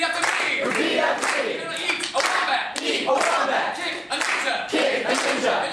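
Hands clapping while voices sing over it without instruments.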